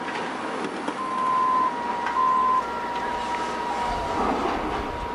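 Heavy construction machinery running: a steady high-pitched whine, with two brief louder tones a little higher in pitch about one and two and a half seconds in, and a low engine rumble building near the end.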